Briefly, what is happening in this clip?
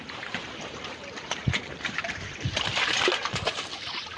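Seawater splashing and trickling as a net cage's mesh is lifted and moved by hand in the water.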